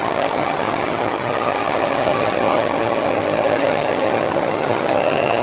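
A train crossing a railway bridge overhead: a steady, loud rumble with faint high squealing tones from the wheels, the highest near the end.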